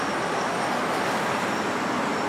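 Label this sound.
traffic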